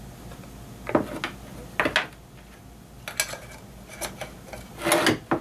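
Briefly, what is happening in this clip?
Scattered short taps, knocks and scrapes of a brush and small containers handled on a workbench while fiberglass resin is brushed onto a mat.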